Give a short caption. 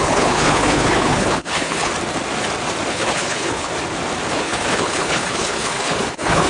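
Steady rush of water and wind with a low motor hum beneath it, as from a motorboat running alongside a sprint kayak at speed.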